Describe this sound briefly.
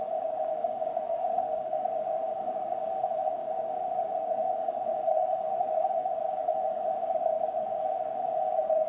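Morse code (CW) received through an Icom HF transceiver's narrow 150 Hz CW filter: a steady, hissy tone at one pitch.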